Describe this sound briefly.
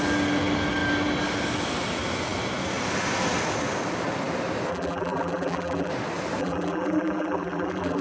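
A passenger train pulling into a station, its wheels rumbling.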